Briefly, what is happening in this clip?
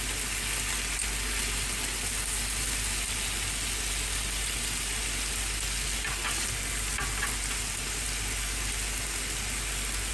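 Chicken pieces sizzling steadily as they fry in a grill pan.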